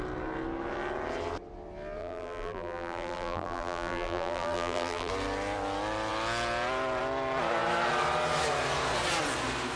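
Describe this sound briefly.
Yamaha YZR-M1 MotoGP bike's inline-four engine at high revs on a fast lap. Its pitch climbs and falls again and again through upshifts and braking for corners.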